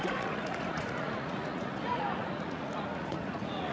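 Ballpark crowd murmur as a steady, fairly quiet background, with one sharp click about three seconds in.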